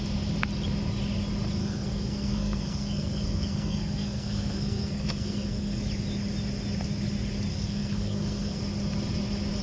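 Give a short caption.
Insects chirring steadily over a steady low hum, with a few faint clicks and short chirps scattered through.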